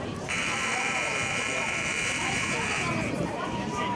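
One long electric horn blast of about two and a half seconds, starting about half a second in and cutting off sharply, over crowd chatter.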